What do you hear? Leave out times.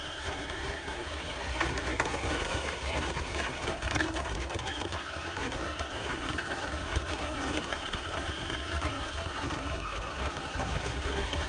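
Radio-controlled car driving around, its motor whining and rising and falling in pitch as it speeds up and slows.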